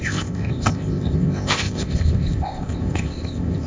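About six short bird calls, scattered unevenly, over a steady low background noise.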